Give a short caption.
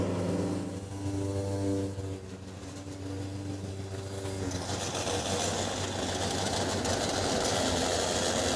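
A John Deere 332G skid steer's diesel engine driving a MUSKOX 22-78 hydraulic snowblower attachment.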